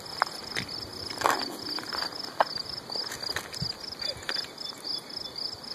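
Crickets chirping in a steady run of high, evenly spaced pulses, several a second. Scattered soft clicks and rustles of steps on gravel and grass sound faintly underneath.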